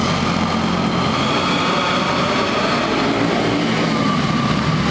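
Several racing kart engines running at speed at once, loud and continuous, their pitch rising and falling as the karts go round the dirt oval.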